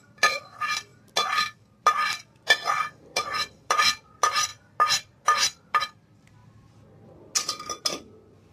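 A spoon knocks and scrapes against a hot pan to empty dry-roasted mustard seeds into a bowl. The sharp, ringing clinks come about twice a second, stop about six seconds in, then two more follow near the end.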